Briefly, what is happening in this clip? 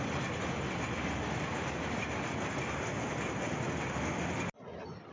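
Jacquard power looms running: a loud, dense, steady mechanical clatter.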